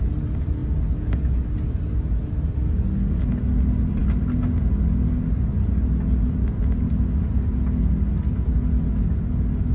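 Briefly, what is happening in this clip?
Airbus A380-800 cabin noise: a steady, loud low rumble of engines and airflow heard from inside the passenger cabin.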